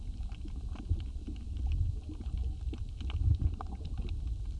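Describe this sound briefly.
Underwater reef ambience recorded in the water: a low, uneven rumble of water movement with scattered sharp clicks and crackles throughout.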